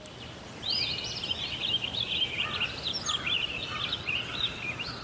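Bulbul calling: a quick, busy run of chirping, warbling notes that starts about half a second in and goes on for about four seconds, over a steady hiss.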